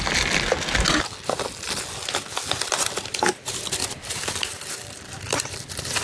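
Clear plastic packaging bags crinkling and a cardboard box being handled as parts are lifted out: scattered crackles and rustles, busier in the first second or so, then sparser.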